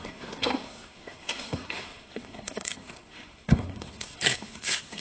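Metal clinks and knocks of hand tools working on the two screws that hold a scooter's ignition stator, with one sharper knock past the middle and quicker clicking near the end.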